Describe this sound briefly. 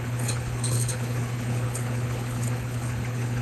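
Metal medals and lanyard clips clinking faintly a few times as the lanyards are handled and pulled over the head, over a steady low hum.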